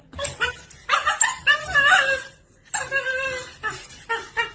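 A puppy whining and yipping in high, wavering cries, two longer whines about one and three seconds in, among short clicks and rattles from a wire dog cage.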